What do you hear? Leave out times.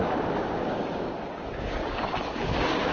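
Choppy sea water washing and splashing against shore rocks, with wind buffeting the microphone.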